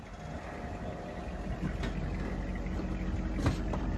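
Jeep engine running at a low crawl, a steady hum that grows gradually louder, with two sharp knocks, one about two seconds in and one near the end.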